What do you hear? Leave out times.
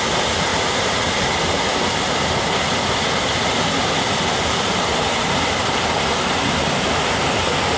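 Small waterfall pouring over a rock ledge into a pool.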